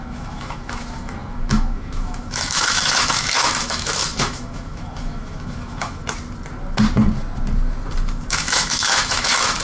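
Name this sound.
card pack wrapper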